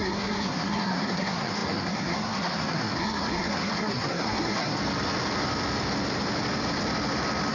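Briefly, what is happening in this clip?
Union Pacific diesel-electric locomotives running steadily, a loud constant engine hum.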